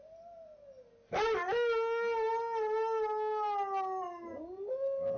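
A five-month-old Northern Inuit dog puppy howling, still learning to sing. A short faint rising-and-falling call comes first, then a loud, long howl of about three seconds that sags slowly in pitch, and a second howl starts near the end.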